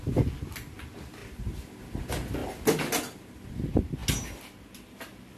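Knocks, clatter and packaging rustle as a new bicycle frame and its wrapped wheels are handled and set down on a workshop floor. There are several separate sharp knocks, the loudest about three and four seconds in.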